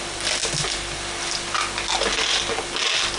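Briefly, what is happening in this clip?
Crisp crust of a freshly baked loaf crackling and crunching as a piece is broken off and eaten, in a few short, scattered crunches.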